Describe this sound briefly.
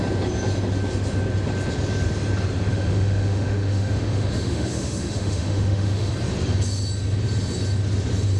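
Freight cars of a BNSF manifest train rolling over a grade crossing.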